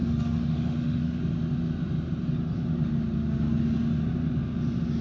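Diesel engine of a Volvo crawler excavator running at a steady, even drone while it works its long-reach boom.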